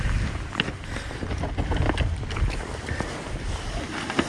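Wind rumbling on the microphone, with light rustling and scattered clicks from handling as a plastic fish-measuring mat is spread over rocks and a bass is laid on it.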